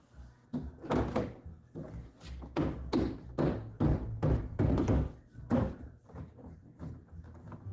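Plastic interior door panel of a 1990s Ford truck door being worked into place by hand: about a dozen sharp knocks and thumps, bunched in the middle of the stretch, then lighter rustling and handling.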